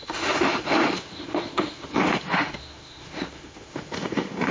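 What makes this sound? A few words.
handling noise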